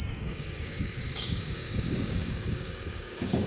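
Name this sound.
power tool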